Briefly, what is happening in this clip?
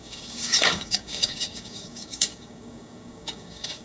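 Hands opening a small cardboard gift box and lifting out a paper-wrapped item.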